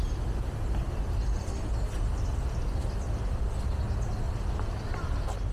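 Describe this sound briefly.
Garden ambience: a steady low rumble with a few short, high bird chirps scattered through it.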